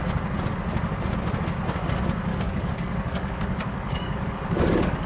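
Go-kart engine idling with an uneven, fast low chugging. A short louder burst comes near the end.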